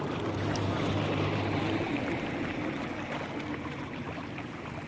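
Muddy floodwater flowing: a steady rushing noise.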